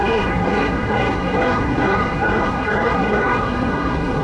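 A railroad warning signal sounding in even pulses, about two a second, for nearly four seconds, then stopping.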